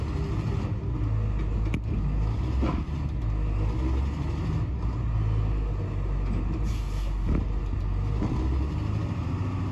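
Diesel engine of a 1988 International school bus revving under load in gear as it tries to climb out of a muddy tire rut, the drive tires spinning without moving the bus.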